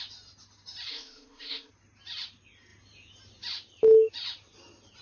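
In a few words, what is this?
zebra finch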